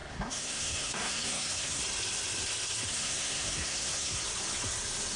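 Kitchen sink faucet turned on about half a second in, then running steadily into the sink.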